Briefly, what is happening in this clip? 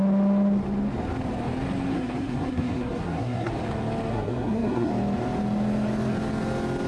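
Race-prepared Jaguar XJ6's straight-six engine pulling hard, heard from inside the cabin. Its pitch holds.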